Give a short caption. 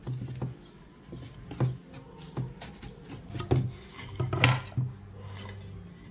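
Wooden speaker enclosure and its front baffle panel being handled on a wooden workbench: a series of irregular wood-on-wood knocks, taps and clunks.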